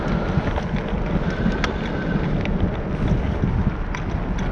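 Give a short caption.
Steady wind rush on the microphone over the rolling noise of wheels on asphalt.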